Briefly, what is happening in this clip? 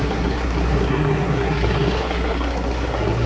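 Diesel engine of a cotton module truck running steadily as the truck takes a cotton module onto its tilted chain bed.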